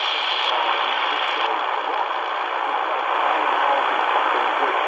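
Shortwave static hissing from the speaker of a C.Crane CC Skywave 2 portable radio as its bandwidth filter is stepped narrower. Less than two seconds in, the top of the hiss cuts off and the static turns duller.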